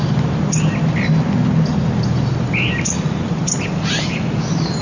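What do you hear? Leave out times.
Birdsong.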